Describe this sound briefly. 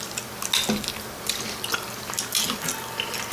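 Close-up eating sounds of chicken wings being chewed: scattered soft, wet mouth clicks and smacks.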